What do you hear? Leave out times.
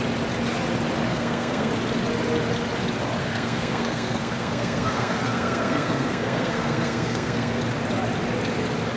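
Steady trickle and splash of a stone wall fountain, with faint voices of other people and a low steady hum underneath.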